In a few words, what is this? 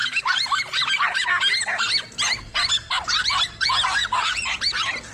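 dog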